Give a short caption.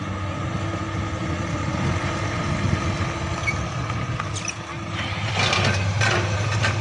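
Komatsu hydraulic excavator's diesel engine running steadily while loading soil into a dump truck, with scattered sharp knocks and clanks.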